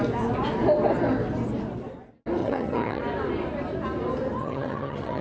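Many people chattering at once in a crowded hall, with no single voice standing out. The chatter fades out about one and a half seconds in, breaks off for a moment, then comes back at the same level.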